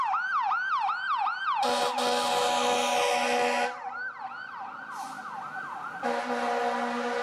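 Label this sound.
fire engine siren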